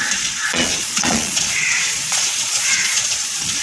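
A silicone spatula scraping and stirring a sticky khoya-and-sugar mixture in a non-stick frying pan, a few soft strokes over a faint sizzle. The mixture is cooking on low heat while the water released by the sugar dries off.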